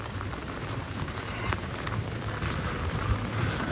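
Steady rain falling on wet paving, with a few single drops ticking close by.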